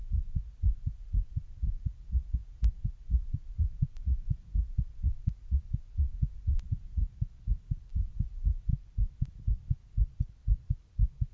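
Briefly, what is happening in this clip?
A human heartbeat recorded close up: a fast, regular run of low thuds with no break.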